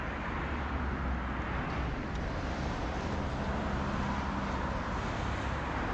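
Steady road traffic noise from cars on wet asphalt, with an engine hum coming through in the middle of the stretch.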